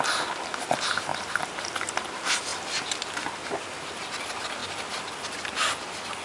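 Twelve-day-old Shih Tzu puppies nursing and shuffling against their mother: soft, irregular smacking clicks and rustling in fur and bedding.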